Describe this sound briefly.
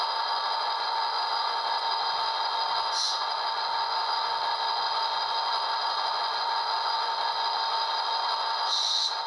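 HO scale model diesel locomotive's ESU LokSound decoder playing its diesel engine sound through the model's small speaker as it runs at slow speed: a loud, steady running sound.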